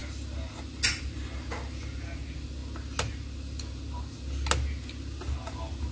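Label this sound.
acrylic roller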